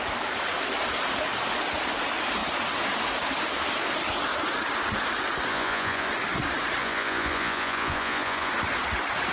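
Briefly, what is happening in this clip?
Rocky creek running steadily over stones and small riffles.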